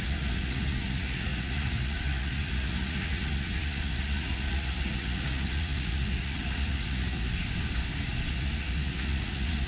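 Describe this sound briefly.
Engine-room machinery of a Liberty ship underway: the triple-expansion steam engine and its auxiliaries running, a steady dense rumble with a hiss above it and no change in pace.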